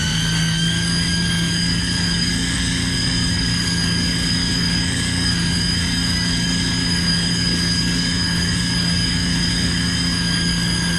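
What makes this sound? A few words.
string trimmer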